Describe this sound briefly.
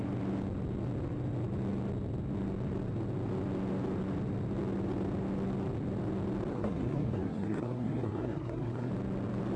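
Steady, loud low drone with several held low tones over a rushing haze, engine-like, unchanged throughout.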